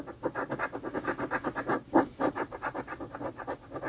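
A coin scraping the scratch-off coating from a paper lottery scratch card in quick, quiet back-and-forth strokes, about six a second, with one harder stroke a little after two seconds in.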